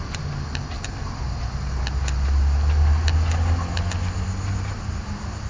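Insects chirping in short, irregular high chirps over a steady low rumble that swells around the middle.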